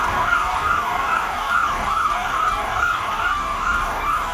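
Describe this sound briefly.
Several emergency vehicle sirens sounding together at a fire scene, a fast rising-and-falling warble that overlaps and runs on without a break, over the low rumble of engines and traffic.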